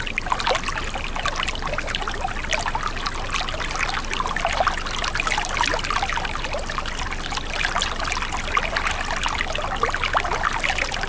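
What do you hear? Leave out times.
Stream ambience: water trickling and babbling steadily, with a constant patter of small splashes.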